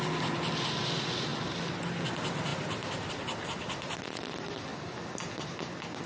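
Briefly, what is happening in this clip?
Soft scratching and shuffling from a mother dog and her newborn puppies moving on a wooden floor.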